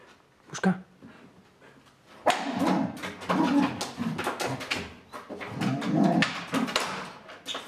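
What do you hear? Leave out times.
A dog shoving its food bowl around a hardwood floor, the bowl repeatedly knocking and scraping on the wood.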